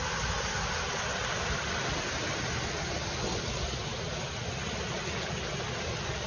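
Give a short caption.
Tanque Verde Creek's rapids rushing over and between boulders: a steady, even sound of white water.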